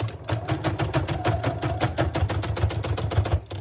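Brother computerized sewing machine stitching a fabric tie down along the edge of an apron, with a rapid, even run of needle strokes over a low motor hum. It starts just after the beginning and stops shortly before the end.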